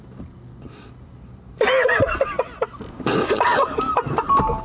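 Loud wordless vocal sounds from people's voices, starting suddenly about two seconds in after a quiet pause and going on in overlapping bursts to the end.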